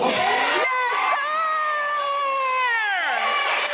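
Crowd cheering, then a single high voice holding one long shout that slides steeply down in pitch near the end.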